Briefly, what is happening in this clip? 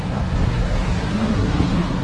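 Surf breaking and washing over a rocky shore of boulders and cobbles, the noise swelling and easing as waves come in, with a strong low rumble of wind buffeting the microphone.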